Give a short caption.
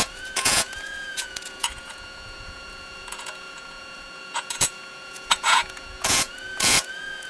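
Steel plates and a metal square being set down, shifted and tapped on a steel bench: scattered clinks, knocks and short scrapes.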